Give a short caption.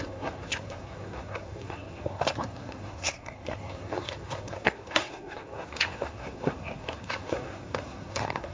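Close-miked eating by hand: irregular crunching bites and chewing of rice with shrimp in sambal and papaya-leaf urap.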